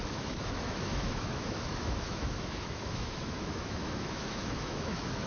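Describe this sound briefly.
Steady, loud rush of class 5 whitewater rapids, heard from inside a kayak running them.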